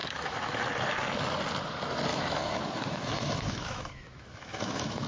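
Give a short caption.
Skateboard wheels rolling over a rough dirt track: a gritty rumble with small clicks of grit and stones.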